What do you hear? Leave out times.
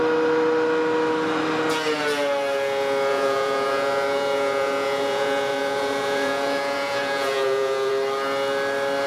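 Plastic tote lid and a wood block handled with knocks and rattles.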